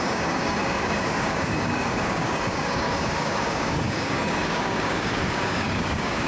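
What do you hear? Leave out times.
Boeing 767-300ER's jet engines running at idle during pushback.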